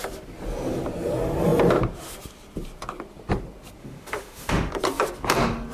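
Plastic high chair legs scraping and knocking as the seat unit is pressed down onto the play table's legs, with a run of rubbing about a second in and several sharp clicks and knocks through the rest.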